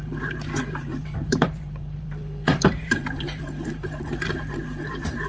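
Metal wire whisk stirring a thickening béchamel sauce in a saucepan: a soft, wet swishing, broken by a few sharp metallic clicks of the whisk striking the pan. The loudest click comes a little past two seconds in, after another about a second in.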